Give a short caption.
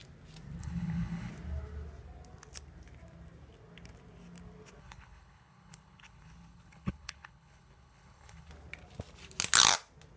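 Paper being rolled and handled, with soft rustling and scattered small clicks.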